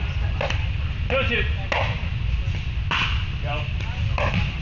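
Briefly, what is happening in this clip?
Pickleball paddles striking a plastic pickleball.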